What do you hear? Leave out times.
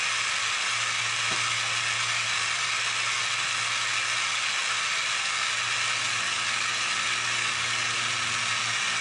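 Torch flame hissing steadily as it heats a cloisonné enamel piece from underneath to fuse the enamel, with a low steady hum beneath.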